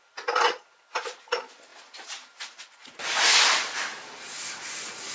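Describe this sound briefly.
Bristle paintbrush scrubbed rapidly back and forth over a wooden mirror frame, working in a liquid finish.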